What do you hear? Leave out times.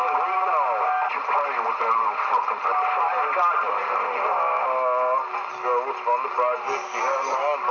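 Several voices talking over one another through a thin, radio-like channel, too jumbled to make out words. Short steady tones at different pitches break in now and then.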